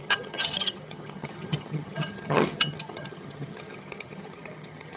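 Metal tongs and a ladle clinking and scraping against a large ceramic pot and a bowl while turkey soup is served. A few faint clinks and short scrapes come in the first three seconds, then it goes quieter.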